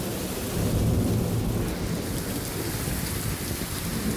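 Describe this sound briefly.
Heavy rain and gusting wind of a severe thunderstorm.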